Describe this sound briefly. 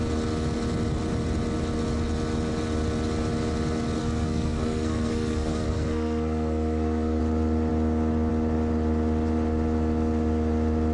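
Small outboard motor on an inflatable boat throttling up from idle.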